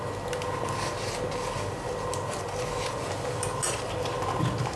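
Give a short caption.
Wilted banana leaf being folded and pressed into a parcel by hand: soft rustles with scattered light crackles and clicks.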